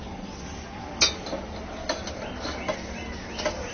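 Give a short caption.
Metal tongs clinking against small steel bowls and a steel plate as the bowls are lifted out of a wok.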